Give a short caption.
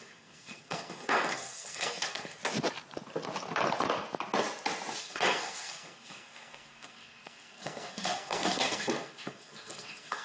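A cardboard tissue box bumping and scraping across a hardwood floor as a pug puppy with its head inside it blunders about, with its claws clicking on the boards. The knocks and scrapes come in irregular flurries.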